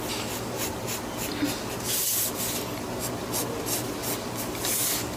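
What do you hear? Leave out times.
Graphite pencil sketching on paper: a run of short, faint scratchy strokes, a few of them louder, as fur lines are drawn.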